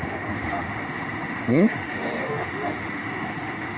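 Diesel engine of a stuck tractor-trailer idling, a steady low rumble.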